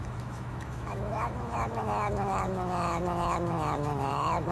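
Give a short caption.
A cat gives a short, loud cry.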